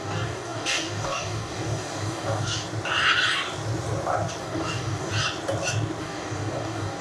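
Grey plastic spatula stirring onions and capsicum through sauce in a frying pan: scattered scrapes and clicks against the pan, with a longer, louder scrape about two and a half seconds in, over a steady low hum.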